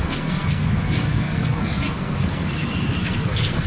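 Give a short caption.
Songbirds chirping.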